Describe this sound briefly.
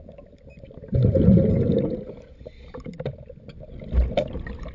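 Scuba diver's regulator breathing underwater.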